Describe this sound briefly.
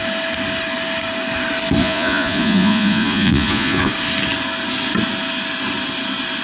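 Cotton-gloved hands handling a wristwatch: fabric rubbing and a run of small clicks and taps on the watch case and clasp.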